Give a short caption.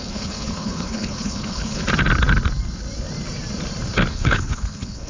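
Street traffic: cars passing over a steady low rumble.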